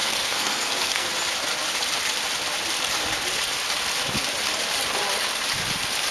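Steady rushing of water from small waterfalls pouring into a rocky river pool.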